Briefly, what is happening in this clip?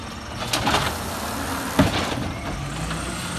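Peterbilt 320 automated side-loader garbage truck with a natural-gas engine, running at the curb.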